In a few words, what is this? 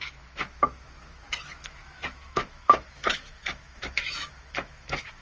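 mortar and pestle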